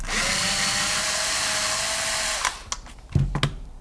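Electric screwdriver running steadily for about three seconds, backing screws out of the pistol's shell, then a few clicks of handling.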